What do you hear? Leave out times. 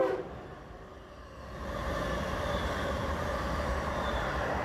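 Amtrak Acela high-speed train approaching and running through the station at speed.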